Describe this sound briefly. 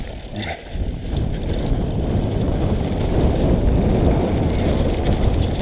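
Mountain bike descending a rocky gravel trail: tyres crunching over loose stones and the bike rattling.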